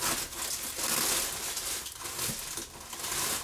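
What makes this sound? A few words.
packaging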